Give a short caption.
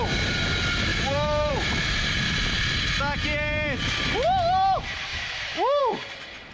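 A man yelling in long wordless whoops, about five calls with the first held longest, over heavy wind rushing on the helmet camera's microphone during a fast zip-line descent.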